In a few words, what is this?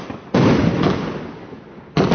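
fireworks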